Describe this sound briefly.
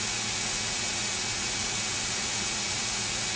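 A steady, unchanging hiss with a constant low hum, like a fan or motor running.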